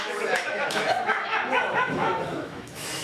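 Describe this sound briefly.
Performers' voices talking and exclaiming on stage.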